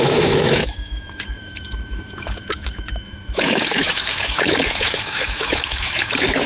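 Running water pouring into a plastic basin of raw fish pieces and splashing. It drops away after about a second and a half, then comes back about three seconds in with uneven splashes as a hand rinses the fish in the stream.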